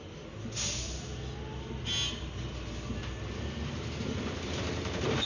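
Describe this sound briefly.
Inside a Heuliez GX327 Hybrid city bus: a steady hum while it stands at a light.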